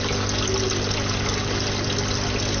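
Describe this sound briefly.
Steady electric hum of a small aquarium pump with water trickling and bubbling, unchanging throughout.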